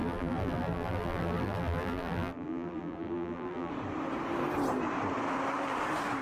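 Two turbocharged sports cars, a Toyota Supra straight-six and a Nissan GT-R V6, at full throttle in a drag race: first engine and wind noise from a camera mounted on the Supra's body, then, after an abrupt cut, both engines approaching and rising in pitch through the gears, loudest as the cars rush past about four and a half seconds in.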